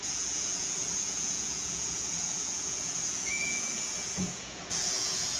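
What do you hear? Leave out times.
Planetary mixer running with its paddles turning in a nearly empty pan: a steady motor and gear hum under a high hiss. Two short squeaks.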